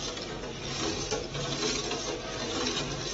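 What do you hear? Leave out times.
Steel ladle stirring a milky liquid in a stainless steel pot.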